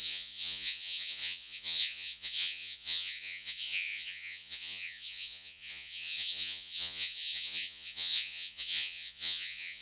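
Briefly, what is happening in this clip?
Swiftlet lure call played for a swiftlet nesting house: dense, rapid, high-pitched twittering chirps of swiftlets.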